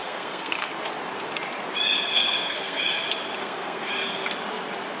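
Three short, high-pitched animal calls, each a brief clear note with overtones, coming about a second apart in the middle of a steady outdoor background.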